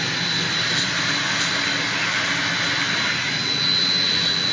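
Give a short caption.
Steady running drone of a VFD-driven water booster pump motor, with a constant high-pitched whine over a low hum.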